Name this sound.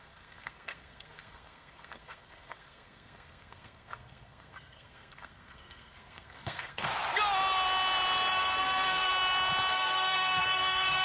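horn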